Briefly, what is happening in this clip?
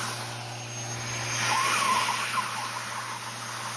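Steady rush of air and media into the 3-inch hose of a 25 hp industrial central vacuum as the nozzle sucks shot blast media out of a metal bucket. There is a constant low hum under it, and the sound surges louder several times.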